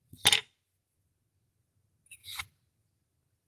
Sound effects > Objects / House appliances
KITCH Cinematis CutlerySpoonWood PickUpPutDown DeskCeramic Normal 02 Freebie
A wooden spoon hits the ceramic tile. This is one of several freebie sounds from my Random Foley | Vol. 3 | Cutlery pack. This new release is all about authentic cutlery sounds - clinks and taps on porcelain, wood, and ceramic.
Cutlery, effects, Foley, Freebie, handling, PostProduction, recording, Sound, spoon, wood